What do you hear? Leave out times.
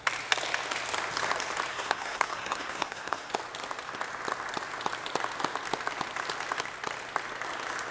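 Audience applauding.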